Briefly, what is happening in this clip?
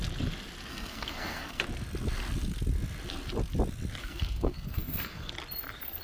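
Mountain bike riding over the rollers of a dirt pumptrack, recorded from a camera on the bike.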